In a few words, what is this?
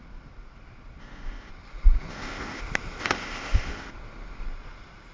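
ocean waves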